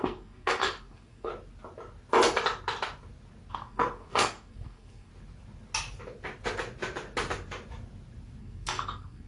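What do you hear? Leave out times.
Irregular clicks, clinks and knocks of a wrench and metal bicycle parts being handled and fitted during assembly, some strikes ringing briefly.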